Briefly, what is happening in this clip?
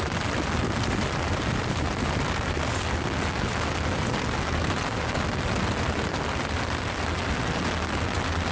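Strong storm wind blowing hard across the microphone.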